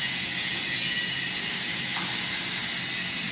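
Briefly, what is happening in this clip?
Steady hiss of workshop background noise with a low machine hum underneath.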